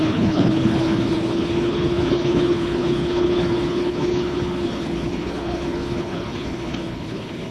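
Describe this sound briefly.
JCB backhoe loader's diesel engine running as the machine drives and works.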